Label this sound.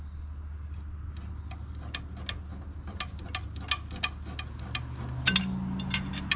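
valve gear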